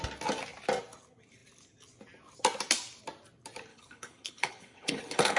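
A man eating a piece of grilled Korean-style beef short rib: mouth and chewing noises, with three short bursts of mumbling through a full mouth and a few small clicks in between.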